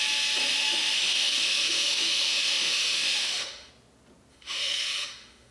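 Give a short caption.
Cordless screw gun spinning out a rear-wing mounting fastener from under a car's trunk lid.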